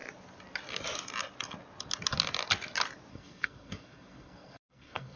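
Typing on a computer keyboard: a quick run of key clicks about half a second in, then a shorter burst near the end.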